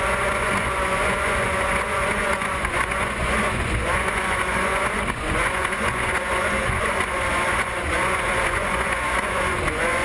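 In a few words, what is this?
powerboat engine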